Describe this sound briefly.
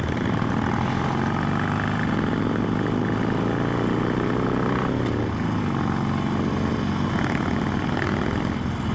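Harley-Davidson Iron 883's air-cooled V-twin running under way.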